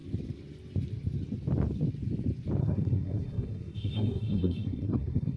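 Wind buffeting the microphone in uneven gusts, with a brief faint high tone about three and a half seconds in.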